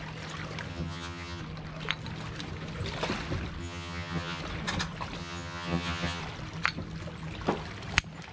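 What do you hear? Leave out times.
Small waves lapping on a rocky lakeshore under a steady low hum, broken by a few sharp wooden clacks from a kendama's ball and cups.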